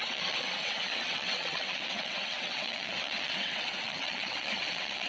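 Shallow rocky stream rushing and splashing over boulders close to the microphone, a steady, even rush of water.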